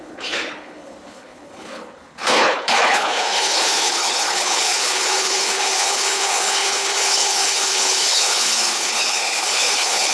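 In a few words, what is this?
table saw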